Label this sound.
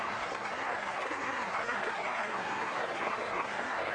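crowd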